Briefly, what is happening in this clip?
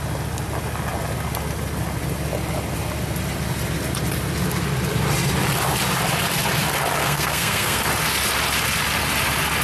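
A 2002 Ford F-150 pickup's 4.2-litre V6 gas engine running steadily.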